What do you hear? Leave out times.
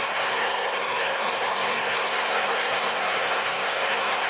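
Homemade jet engine running loudly and steadily, a full rushing roar topped by a high, piercing whine.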